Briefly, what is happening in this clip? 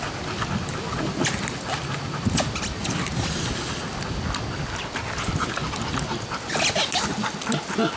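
A domestic pig biting into and chewing a whole pumpkin: uneven crunches and chomps.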